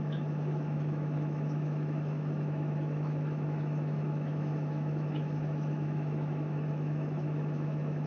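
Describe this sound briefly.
Aquarium filter running: a steady low hum with water trickling and bubbling, and faint scattered ticks of bubbles or drips.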